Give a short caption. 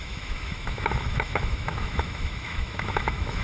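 Skis sliding downhill over snow: a continuous hissing scrape with scattered sharp clicks from the skis and poles, mixed with wind buffeting the camera microphone.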